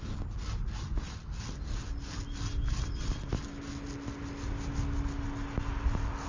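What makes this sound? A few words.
paint roller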